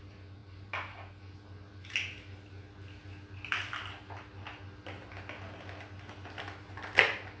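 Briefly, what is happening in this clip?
Large plastic Lego-type building blocks clicking and clacking as they are pressed onto studs and picked from a pile.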